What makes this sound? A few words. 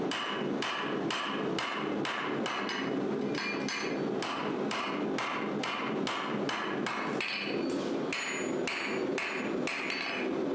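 hammer on anvil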